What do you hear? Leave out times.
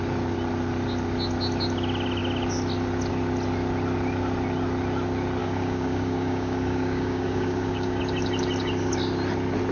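Birds chirping over faint open-air ambience.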